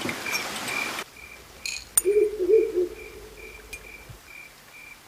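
A cricket chirping at an even pace, about two short high chirps a second. A hiss fills the first second, and about two seconds in there is a sharp click followed by a brief low wavering sound.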